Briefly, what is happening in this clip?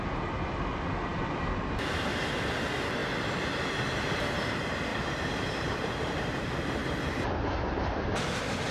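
Freight train of autorack cars rolling past, a steady noise of steel wheels on rails.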